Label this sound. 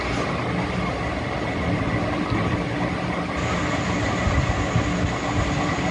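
mechanical hum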